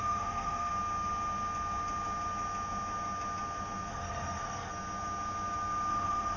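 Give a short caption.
Homemade CNC machine's gantry being driven slowly along its unsupported rails by its drive motors.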